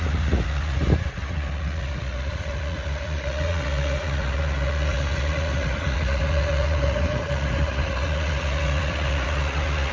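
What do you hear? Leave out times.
Massey Ferguson 290 tractor's four-cylinder diesel engine running steadily under load, pulling a disc plough through dry soil.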